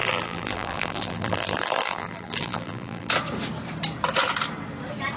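Metal parts of a truck clutch pressure-plate assembly clinking and clanking as they are handled and fitted: a series of sharp, irregular knocks, with louder clusters about one and a half seconds in and again near the end, over a low steady hum.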